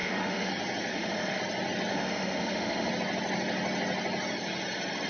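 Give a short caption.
Large sawmill band saw and its drive running steadily with a continuous mechanical drone and hum.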